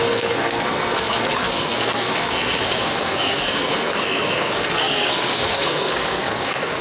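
Steady rushing of a running stream, with faint wavering high notes partway through. A soft held chord fades out just after the start.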